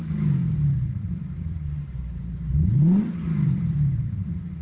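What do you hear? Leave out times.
Lexus IS-F's V8 free-revving through its aftermarket exhaust while the car stands still: a few spaced blips.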